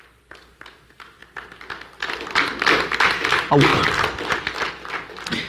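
A congregation getting up from their seats: a spread of rustling, shuffling and small knocks that starts about one and a half seconds in after near silence. A brief man's "Oh" comes about three and a half seconds in.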